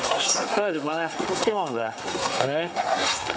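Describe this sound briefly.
Young racing pigeons cooing in a loft.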